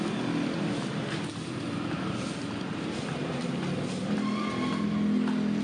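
Steady road traffic noise with a low engine hum running throughout.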